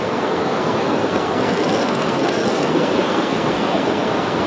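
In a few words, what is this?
stream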